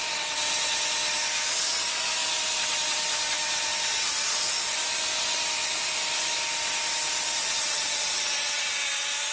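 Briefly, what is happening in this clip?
Electric drain-snake machine running steadily, its spinning cable turning inside a PVC drain pipe as it is fed toward a clog of paper, roots and sludge.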